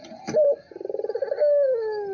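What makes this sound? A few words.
dove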